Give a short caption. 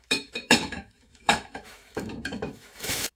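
Paper packing wrap rustling and crinkling as ceramic bowls are unwrapped.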